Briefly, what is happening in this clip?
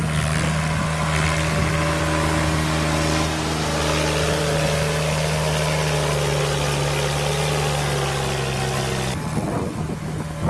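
Sonalika GardenTrac mini tractor's diesel engine running steadily under load while pulling a rotary tiller through wet paddy mud.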